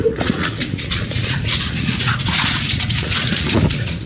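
A dog's short whine at the start, then steady crunching steps through a thin layer of snow, with a soft thud near the end.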